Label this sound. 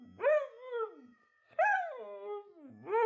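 dog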